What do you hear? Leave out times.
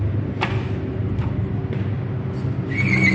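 Steady hum of city street traffic coming in through the open balcony.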